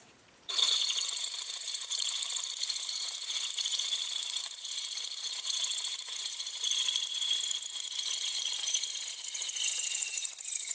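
Hacksaw cutting through a steel car lug wrench clamped in a vise: a steady, high-pitched rasp of the blade on the metal with a squeal, starting about half a second in and stopping abruptly near the end.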